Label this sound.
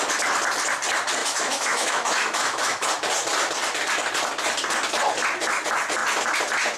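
applause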